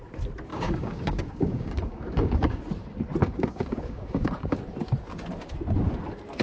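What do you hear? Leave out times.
A freshly caught yellowtail (jurel) thrashing inside the boat's ice chest.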